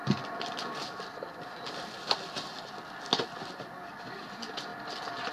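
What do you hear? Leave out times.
A shrink-wrapped cardboard trading-card box being unwrapped and opened by hand.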